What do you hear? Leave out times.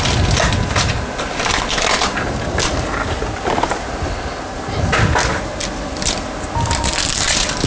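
Foil packs of 2018 Chronicles Baseball trading cards being torn open and crinkled by hand: scattered short crackles and tearing rustles.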